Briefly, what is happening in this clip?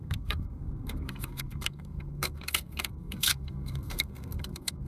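Blue painter's tape crackling and clicking in quick irregular snaps as it is folded and pressed down around a steel wheel rim, over a steady low rumble like a vehicle engine running nearby.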